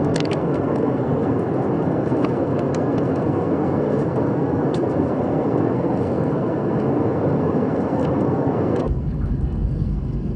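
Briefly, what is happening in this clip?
Steady running noise of a vehicle, changing abruptly several times.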